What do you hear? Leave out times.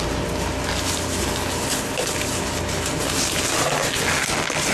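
Thin blue ESD-safe gloves rustling and crinkling as they are pulled on over the hands, with a few sharp little clicks.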